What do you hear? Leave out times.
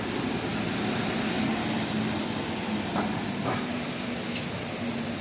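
Steady city street traffic: buses and cars passing, with a low steady engine hum underneath.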